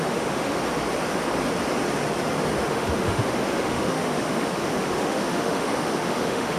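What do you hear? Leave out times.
Ocean surf breaking on a beach, a steady, unbroken wash of waves.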